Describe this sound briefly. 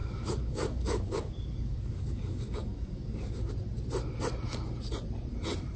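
Pencil scratching on drawing paper in a run of short, quick strokes, faint.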